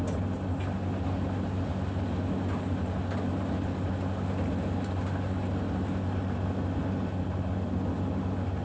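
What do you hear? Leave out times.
Samsung WW90K5410UW washing machine and Hoover VTV581NC tumble dryer running side by side. The dryer's drum is tumbling a load of clothes, and together the machines give a loud, steady motor hum with a few faint clicks now and then.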